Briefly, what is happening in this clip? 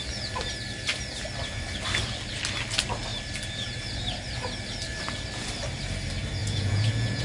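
Chickens clucking among many quick, small chirps.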